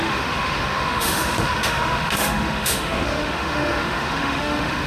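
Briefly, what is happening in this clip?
Busy street-market ambience.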